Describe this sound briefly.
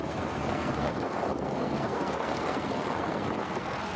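Nine-cylinder Pratt & Whitney R-1340 radial engines of North American T-6 Texan trainers running at taxi power as the planes roll past one after another, a steady propeller-driven engine sound that swells as one passes closest.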